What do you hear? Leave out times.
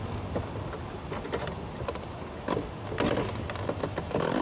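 Irregular scraping, rustling and clicking from the camera being handled and moved.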